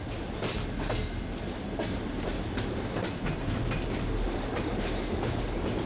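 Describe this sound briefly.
Passenger train coach running over rough track: a steady low rumble of wheels on rail, broken by irregular clacks and knocks as the wheels strike rail joints. The knocking is typical of a line in poor technical condition.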